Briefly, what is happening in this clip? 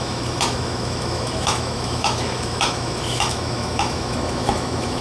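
A blade working a cucumber over a plastic cutting board.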